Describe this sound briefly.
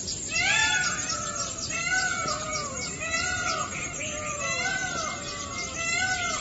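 Steady high, fast-pulsing buzz of insects in the grass.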